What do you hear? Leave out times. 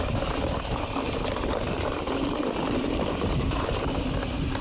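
Mountain bike rolling fast over rock, with heavy wind buffeting on a helmet-mounted camera and the bike rattling over the bumps.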